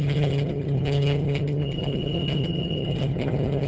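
Subaru rally car's engine running hard under load, heard from inside the cabin, with knocks and rattles from the rough gravel road. The engine note climbs near the end.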